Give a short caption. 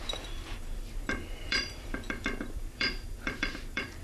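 A metal tool tapping on a pipe in Morse code.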